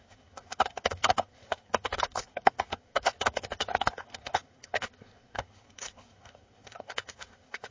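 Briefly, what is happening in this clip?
Kitchen knife chopping on a plastic cutting board.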